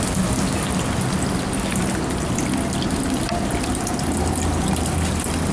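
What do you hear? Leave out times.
Water trickling steadily into a small garden pond.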